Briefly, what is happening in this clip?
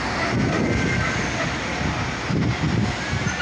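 Two coupled MÁV-Start Bzmot diesel railcars running into the platform. Their rumble grows louder as they approach.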